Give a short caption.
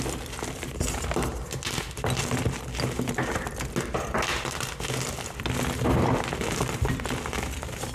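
Blocks of Picsil gym chalk (magnesium carbonate) crushed and crumbled in the hands: dense, irregular crunching with sharp cracks as pieces snap off, and softer crumbling as the powder is squeezed.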